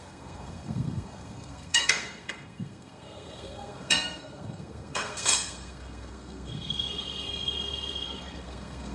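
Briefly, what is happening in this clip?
Pabda fish curry cooking in a pan, with a metal spatula clicking and clinking against the pan several times over a steady low frying noise.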